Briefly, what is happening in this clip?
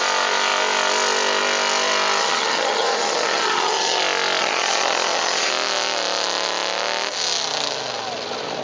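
1980s Ford F-series 4x4 pickup's engine at full throttle, pulling a weight-transfer sled, high in the revs. Its pitch sags slowly as the sled's load builds.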